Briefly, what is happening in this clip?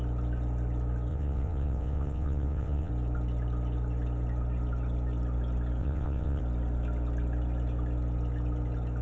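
Aquarium air stone bubbling steadily, an even fizz of water over a steady low hum.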